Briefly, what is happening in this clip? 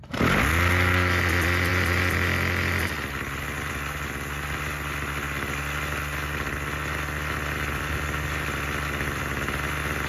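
Craftsman 27cc two-stroke string trimmer engine pull-started.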